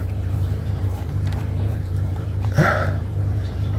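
A steady low hum, with a short voiced grunt about three seconds in.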